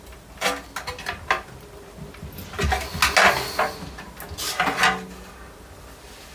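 Sheet-metal housing of an attic exhaust fan being handled and shifted: scattered knocks, clicks and scrapes, the loudest about three seconds in, then quieter for the last couple of seconds.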